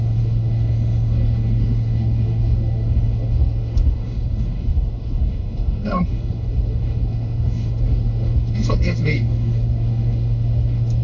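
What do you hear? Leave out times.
Car engine running steadily, heard from inside the cabin as a low, even drone.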